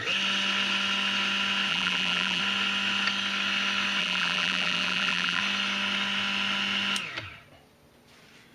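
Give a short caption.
Spindle motor of The First Tool mini vertical milling machine switched on and spinning the milling bit unloaded.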